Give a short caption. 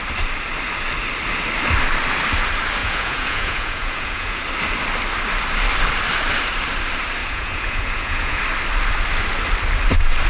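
Whitewater rapids rushing steadily, heard up close from a kayak on the river, with occasional dull low thumps.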